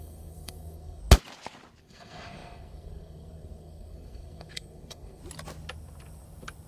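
A single rifle shot about half a second in, sharp and loud, followed later by a few faint clicks.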